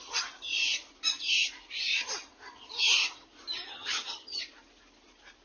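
Black-crowned night heron chicks giving harsh, raspy squawks in a quick, uneven series, a dozen or so over about five seconds, dying away near the end: hungry nestlings begging for food.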